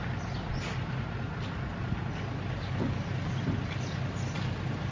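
An engine running steadily, an even low drone, with a few faint knocks over it.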